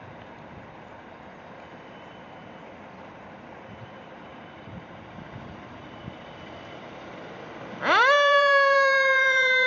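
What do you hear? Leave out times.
Ferrara fire engine's engine running steadily as it rolls out.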